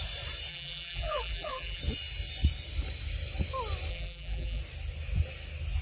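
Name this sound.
insects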